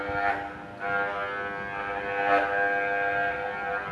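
Corded electric hair clipper buzzing steadily as it shaves a head down to the scalp, dipping briefly about a second in.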